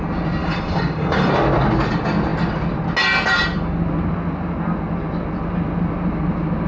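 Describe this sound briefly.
Steady low hum of a truck-mounted crane's engine running.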